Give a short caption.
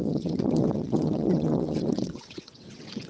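Water sloshing and splashing around a small wooden outrigger boat.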